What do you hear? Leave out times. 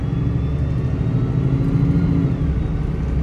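Retrofitted Cummins diesel engine of an MAN 18.240 single-deck bus, heard from inside the saloon, pulling the bus along and changing gear. The engine note and a whine climb and drop back several times.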